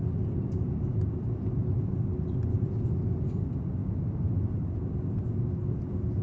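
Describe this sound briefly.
Steady cabin noise inside an airliner descending on approach: a low rumble of engines and airflow, with a faint steady hum.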